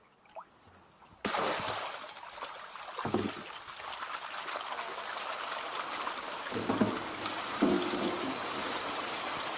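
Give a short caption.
Dense, steady splashing and sloshing of water as a mass of farmed eels churns over a lump of feed paste in a feeding basket: a feeding frenzy.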